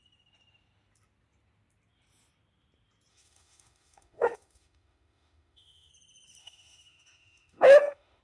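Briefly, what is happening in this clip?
Beagle barking in separate single barks.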